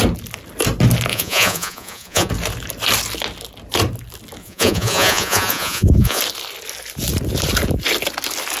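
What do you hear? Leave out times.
Hands squeezing, stretching and folding a thick glossy slime mixed with clay and glitter, making a run of sticky wet clicks and pops of varying loudness.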